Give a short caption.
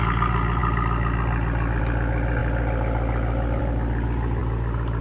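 Dodge Challenger T/A 392's 6.4-litre HEMI V8, mid mufflers deleted, idling steadily just after a cold start.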